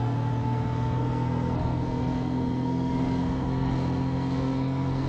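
Suzuki 60 hp four-stroke outboard motor running steadily at high throttle, pushing the boat at speed, its pitch creeping up slightly, over the rush of the wake.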